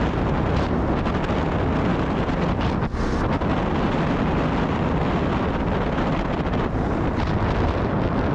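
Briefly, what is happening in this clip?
Steady wind rumble on the microphone of a moving motorcycle, with the Kawasaki KLR650's single-cylinder engine and road noise underneath.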